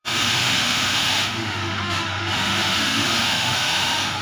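Off-road 4x4's engine running steadily as it drives up a muddy trench, with a loud, even hiss over the engine.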